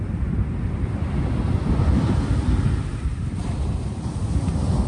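Small sea waves breaking and washing over a pebble shore, a steady surf hiss that swells about halfway through, with a low wind rumble on the microphone underneath.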